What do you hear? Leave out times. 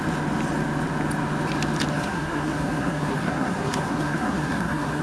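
Steady background hum with no change, and over it a few faint light ticks and rustles as a hand smooths a sheet of paper.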